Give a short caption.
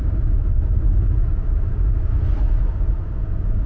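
Inside the cabin of a moving Suzuki Lapin kei car: steady low road and engine rumble with a faint steady hum above it.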